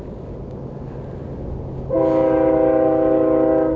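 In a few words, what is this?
train horn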